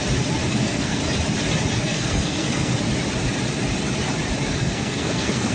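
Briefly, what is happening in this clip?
Steady low rumble of a car driving at highway speed, heard from inside the cabin: engine and tyre noise on the road.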